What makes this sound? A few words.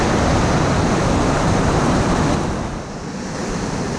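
waterfall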